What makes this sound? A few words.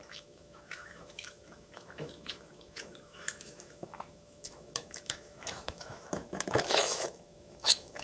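chewing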